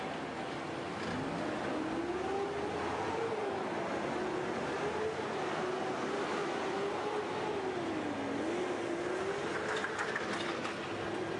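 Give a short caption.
NJ Transit ALP-45DP dual-mode locomotive pulling a commuter train into a station under diesel power: a steady rumble of engine and wheels.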